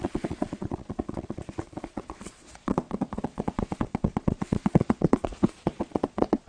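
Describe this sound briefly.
Fingers tapping rapidly on a whole red bell pepper right at the microphone, a dense, fast patter of light taps over a steady low note.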